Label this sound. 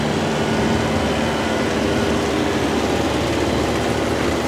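tractor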